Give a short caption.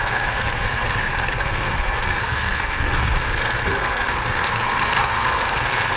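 Steady rumble and hiss of a home-made ride-on miniature steam train running along its track, heard from a camera riding on the train.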